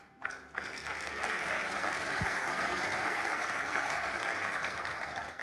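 A congregation applauding: a couple of early claps, then steady applause that dies away near the end.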